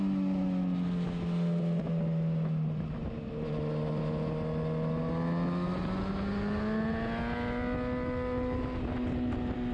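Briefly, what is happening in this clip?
Motorcycle engine heard onboard at track speed over a heavy rush of wind.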